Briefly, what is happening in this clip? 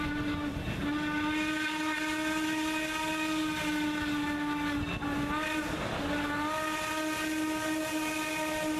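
The steam whistle of Norfolk & Western 4-8-0 locomotive No. 475 blowing the grade-crossing signal.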